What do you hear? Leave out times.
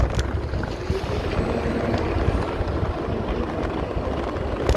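Wind rushing over the microphone of a phone carried on a moving bicycle, with steady road rumble and a few sharp knocks from bumps.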